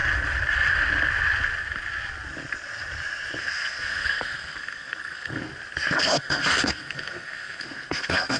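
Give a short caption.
Wind rushing over an action camera and skis running on packed snow during a fast downhill run.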